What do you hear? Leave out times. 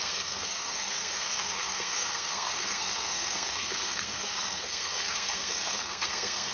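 Running tap water pouring and splashing onto leafy vegetables in a stainless steel bowl.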